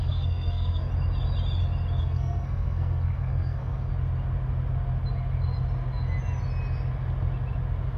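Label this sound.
diesel train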